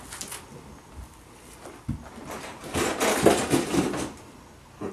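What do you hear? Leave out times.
Scattered rustling and light knocks of handling noise and movement.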